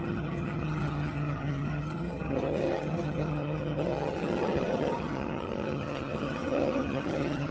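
KTM 125 EXC's two-stroke single-cylinder engine running under way, revving up and down with the throttle: the pitch climbs a couple of seconds in, drops briefly around six seconds and rises again.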